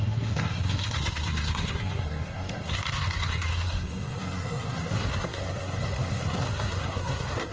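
Off-road 4x4 engines running and revving with a heavy low rumble. A faint high whine climbs about two and a half seconds in and then holds, and there are a couple of sharp knocks.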